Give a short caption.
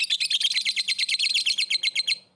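Blue masked lovebird calling.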